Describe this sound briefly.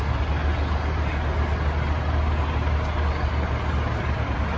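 Scania fire truck's diesel engine idling with a steady low rumble, swelling slightly a few times as it edges forward.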